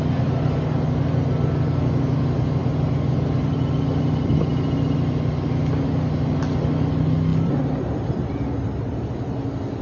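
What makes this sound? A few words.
engine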